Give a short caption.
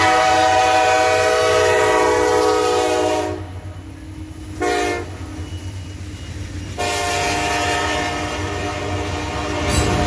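A diesel freight locomotive's multi-note air horn sounds several long blasts.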